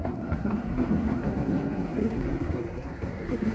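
Indian Railways WAP-7 electric locomotive and its passenger coaches passing close by, with a loud, steady rumble of wheels on the rails and irregular clacks. A faint steady whine sits over the rumble.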